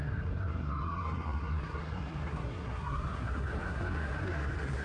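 Police car siren in a slow wail, one tone rising and falling in pitch over about five seconds, over a steady low rumble.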